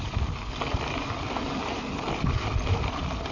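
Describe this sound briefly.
Mountain bike rolling fast over a dirt and gravel track.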